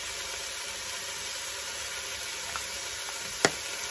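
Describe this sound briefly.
Chopped onions, celery and red peppers sizzling steadily as they fry in a cast-iron casserole.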